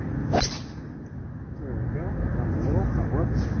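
Golf driver striking a ball off the tee: one sharp click about half a second in, followed by faint background.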